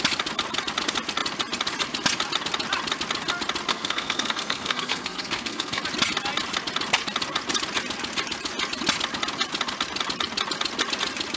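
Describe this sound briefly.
Antique hit-and-miss gas engines running, a steady dense rapid clatter with a few louder single knocks standing out now and then.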